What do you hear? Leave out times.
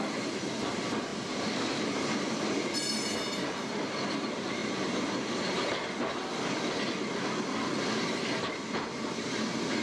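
A 1930s vintage Lisbon tramcar heard from inside, running along its rails with a steady rolling rumble and clickety-clack.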